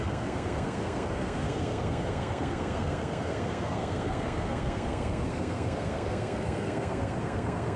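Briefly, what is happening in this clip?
Rocky stream rushing in a small cascade of white water over boulders right beside the microphone, a steady, even rush with no breaks.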